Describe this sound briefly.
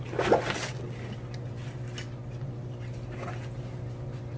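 Nylon padded gun case and its straps being handled as an AR pistol is settled in and strapped down: scattered soft rustles and scrapes.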